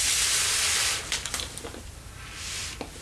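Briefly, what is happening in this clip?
Air blown through a drinking straw onto wet acrylic paint.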